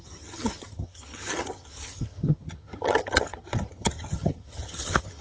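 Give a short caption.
Footsteps in rubber boots through forest undergrowth, with leaves, ferns and twigs rustling and crackling in irregular bursts.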